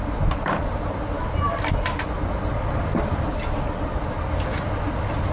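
A few short, sharp metal clicks and knocks as a steel mixer-grinder jar and the tool in its base are handled during the refit of its bush and blade shaft. The loudest comes about half a second in, and three fainter ones follow over the next few seconds, over a low, steady background hum.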